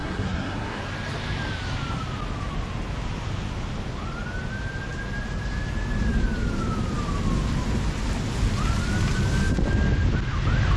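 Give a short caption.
Emergency vehicle siren sounding three slow rise-and-fall wails.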